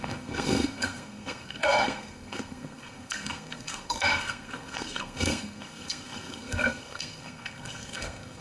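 Close-up eating sounds: chewing mouthfuls of khanom jeen rice noodles in curry sauce, with scattered clicks of a fork and spoon against the plate. The sharpest click is about one and a half seconds in, another about halfway through.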